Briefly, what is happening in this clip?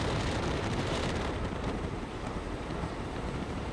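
A moving train, heard as a continuous rumble with wind gusting on the microphone.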